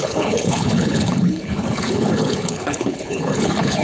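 A long-handled ladle stirring rice through watery mutton biryani gravy in a large metal pot, the liquid sloshing and churning. A couple of short sharp knocks come about three seconds in and near the end.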